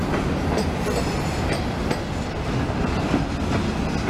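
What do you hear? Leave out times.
A lashup of four diesel locomotives passes close by with a steady low engine rumble.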